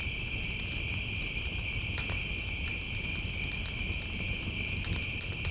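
Wood campfire crackling with scattered sharp pops, over a steady high chirring of night insects.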